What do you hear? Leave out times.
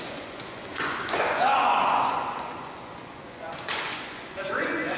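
Sparring swords, a longsword and a basket-hilted broadsword, striking each other in a series of sharp clicks and knocks in a large hall.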